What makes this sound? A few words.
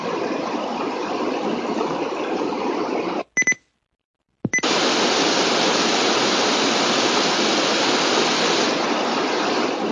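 static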